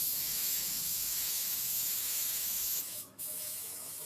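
Compressed-air paint spray gun with a gravity-feed cup spraying paint, a steady loud hiss. The hiss breaks off for a moment a little after three seconds, then starts again slightly quieter.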